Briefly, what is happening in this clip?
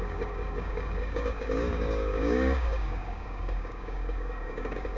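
Dirt bike engine running under way, its pitch swinging up and down several times as the throttle is opened and closed, with one sharp rev standing out over a constant low rumble.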